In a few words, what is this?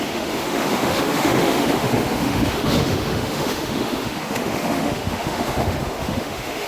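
waves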